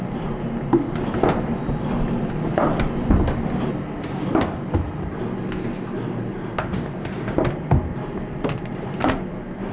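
Metal trays clattering as they are slid into a stainless steel rack, and wooden steamer frames being knocked as they are handled: about a dozen separate knocks and clatters at irregular intervals.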